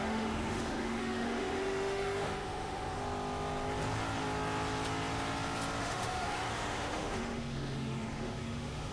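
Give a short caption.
Aston Martin V8 Vantage GT4 race car's V8 engine at racing speed, heard from inside the cockpit: the revs climb and drop back again and again through gear changes and lifts for the corners.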